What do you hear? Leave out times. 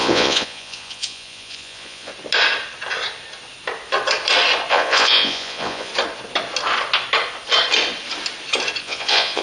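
Hand ratchet clicking in repeated runs of strokes, with metal clinks and knocks, as bolts are run in to hold a steering-gearbox reinforcement plate to the frame.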